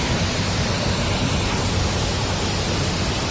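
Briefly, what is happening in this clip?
Loud, steady rushing noise from a Geringhoff maize header on a combine harvesting corn: stalks and leaves thrashing and brushing past the header snouts close to the microphone, with a low machine hum underneath.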